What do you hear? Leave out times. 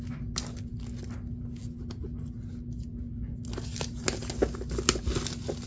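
Booster-pack wrappers crinkling as they are handled.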